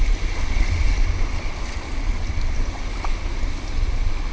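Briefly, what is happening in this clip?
Rushing whitewater of river rapids around a kayak, a steady hiss, with a fluttering low rumble of wind buffeting the microphone.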